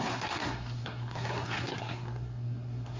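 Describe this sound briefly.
Plastic bag rustling and crinkling in short bursts as a box is pulled out of it.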